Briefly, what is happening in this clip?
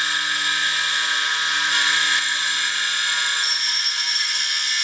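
Small bench tool grinder's electric motor running with a steady hum while a brazed-tip lathe parting tool is ground against its diamond cup wheel. The grinding gives a dense hiss that changes several times as the tool is pressed on and moved across the wheel.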